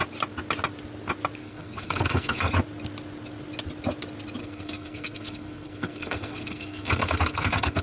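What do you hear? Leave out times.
Wire whisk beating thick, cooked milk pudding in a stainless steel pot: rapid scraping and clicking of the whisk against the pot, in spells with short pauses. A faint steady hum runs underneath.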